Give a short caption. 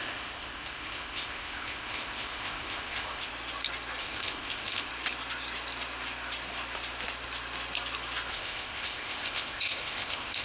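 An old pocket watch ticking, with several bursts of its metal chain clinking and jangling as a cat bats and drags it; the chain clinks are the loudest sounds.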